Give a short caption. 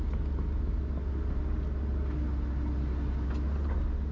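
Hitachi excavator's diesel engine running steadily under load, heard from inside the cab, as the boom pushes against a tree.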